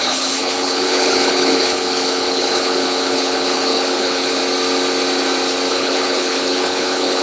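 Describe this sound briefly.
Electric pressure washer motor running steadily as the panel of a window-type air conditioner is sprayed.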